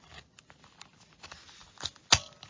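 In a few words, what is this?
plastic toy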